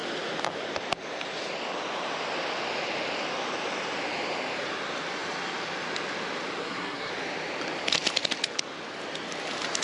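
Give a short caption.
Steady rushing wash of ocean surf.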